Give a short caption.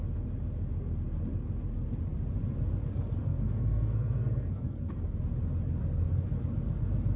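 Semi truck's diesel engine running under light load, a steady low drone heard from inside the cab as it drives slowly.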